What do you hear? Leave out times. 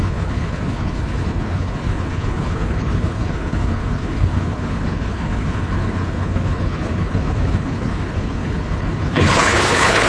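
Walk-behind floor scrubber with a steady low hum.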